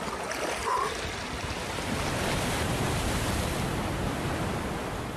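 Sea waves breaking and washing over a rocky shoreline, a steady rushing that swells around the middle, with some wind on the microphone. A brief short tone sounds about a second in.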